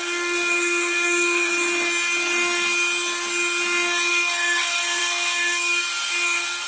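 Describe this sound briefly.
Ridgid corded detail sander with a triangular sanding pad running steadily with a high-pitched whine while sanding dried spackling flush with model railroad rails.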